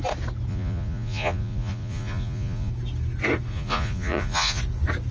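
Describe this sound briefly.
Hands squishing and stretching slime, with scattered soft clicks and pops over a steady low hum.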